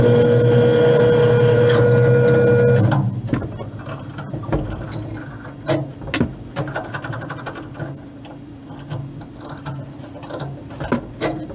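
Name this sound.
welder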